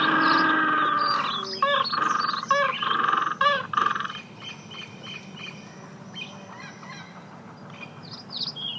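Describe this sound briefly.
Small birds chirping, with short high calls scattered throughout over a steady low hum.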